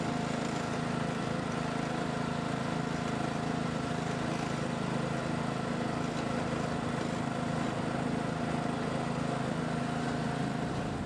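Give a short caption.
Miniature railway train running steadily along the track: a constant small-engine drone.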